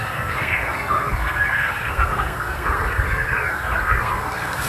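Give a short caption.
A flock of wild geese calling continuously, a dense overlapping chorus of cackling honks, with a steady low rumble underneath.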